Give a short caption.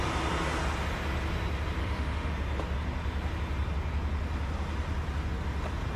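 Heavy diesel engine of a Cat 730 articulated dump truck idling steadily.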